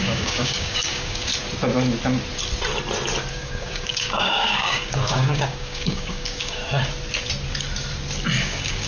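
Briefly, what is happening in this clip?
Scattered clinks, taps and scrapes of plates, bowls and glasses as a meal is eaten by hand, with a few brief low voices.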